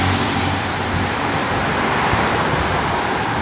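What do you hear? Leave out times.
Road traffic on a city street: cars driving past with engine and tyre noise.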